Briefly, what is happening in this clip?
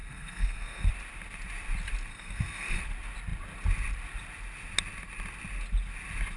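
Downhill mountain bike ridden fast over a dirt trail: rushing wind on the helmet camera's microphone, tyre noise and the bike knocking and rattling over bumps.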